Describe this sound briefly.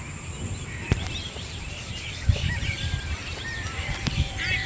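Open-field ambience: many small bird chirps over a steady high-pitched hiss and a low rumble of wind on the microphone, with a few sharp clicks and two long faint whistling tones.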